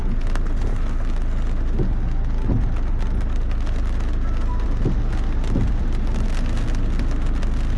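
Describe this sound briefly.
Heavy rain on a moving car, heard from inside the cabin: a steady low road-and-engine rumble under the hiss of rain.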